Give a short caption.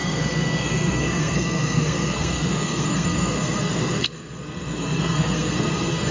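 A small liquid-circulation pump and a small ultrasonic cleaner running together: a steady mechanical hum with faint steady high tones.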